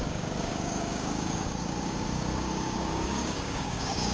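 Racing go-kart's small engine running hard, heard close from a helmet-mounted camera, its pitch drifting up and down with the throttle through the corners.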